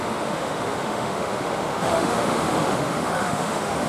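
Steady rush of the Usui River's flowing water, an even wash of noise that steps up slightly about two seconds in.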